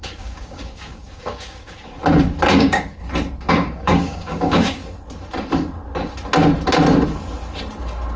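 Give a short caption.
Irregular metallic clunks and knocks from the half-detached front wing of a Mk2 Ford Escort as it is pulled and worked by hand, several of them sharp with a short ring; the wing is still held on by its rusty bottom corner.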